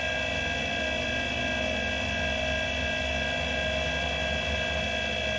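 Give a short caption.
Milling machine running steadily as its spindle drives a pointed engraving cutter that mills a logo into the face of a metal wood-branding iron.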